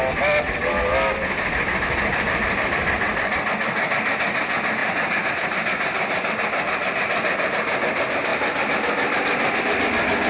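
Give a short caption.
Running noise and rail clatter of a locomotive-hauled passenger train heard from a carriage.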